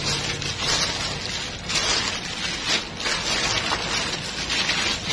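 Hand in a plastic glove mixing fish chunks with coarse salt and black tapioca in a stainless steel bowl: a wet, gritty rubbing and squishing that swells and eases unevenly as the mixture is turned.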